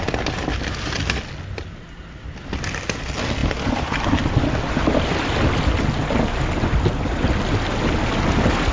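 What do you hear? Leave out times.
Suzuki Grand Vitara driving through a creek crossing: engine running with water splashing, and wind buffeting the microphone.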